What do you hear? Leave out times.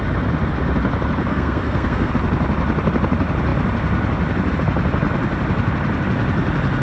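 Boeing CH-47 Chinook tandem-rotor helicopter flying in low and hovering.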